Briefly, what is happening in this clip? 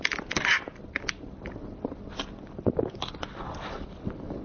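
Close-miked mouth sounds of a person chewing a mouthful of chocolate cream cake: a run of short wet clicks and smacks.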